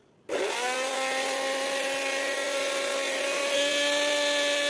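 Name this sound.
mixer grinder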